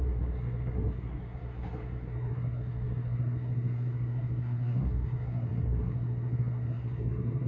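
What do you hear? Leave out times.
ET122 diesel railcar running along the line, heard from inside the driver's cab: a steady low engine drone mixed with wheel-on-rail rumble.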